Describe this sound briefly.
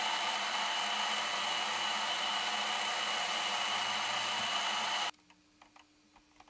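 Bench drill press running steadily with a whine while drilling holes through a folding-knife handle.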